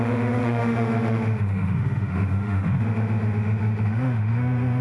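DJI Phantom quadcopter's motors and propellers buzzing steadily, their pitch wavering as the motor speeds change, with a brief dip and rise about four seconds in.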